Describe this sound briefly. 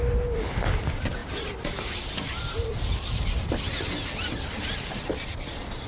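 Match-fishing pole being pushed out along the bank: a rubbing hiss that swells and fades, with a few short low hooting notes and small clicks.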